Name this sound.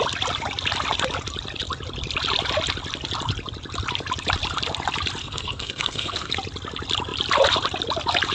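fish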